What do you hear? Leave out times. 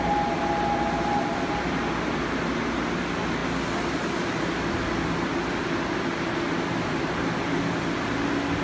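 Seoul Metro Line 2 GEC chopper-controlled electric train pulling out of the station.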